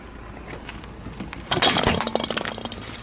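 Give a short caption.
A car tyre rolls over and crushes objects.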